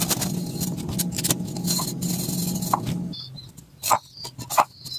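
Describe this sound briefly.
Light clicks, taps and rustling from hands handling aluminium soda-can pieces, steel wool and thin steel rods.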